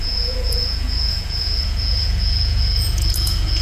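A high-pitched chirp pulsing evenly about twice a second, over a low steady hum. A few sharp clicks come about three seconds in.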